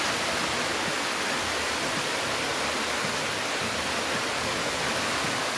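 Shallow river water rushing steadily over a bed of rocks and stones.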